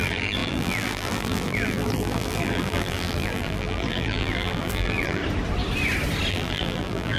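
Small birds chirping over steady outdoor background noise: many short calls, each sliding quickly downward in pitch, repeated throughout.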